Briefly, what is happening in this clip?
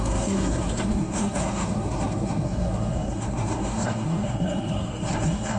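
A JCB 3DX backhoe loader's diesel engine runs steadily under load while the backhoe arm digs soil.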